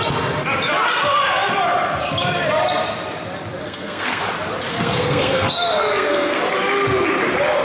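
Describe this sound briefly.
Men's volleyball being played in an echoing gymnasium: sharp ball hits and thuds, with players calling and shouting.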